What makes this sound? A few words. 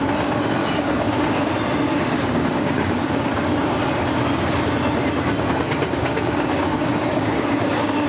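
freight train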